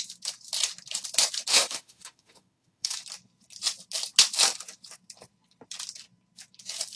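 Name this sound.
foil wrapper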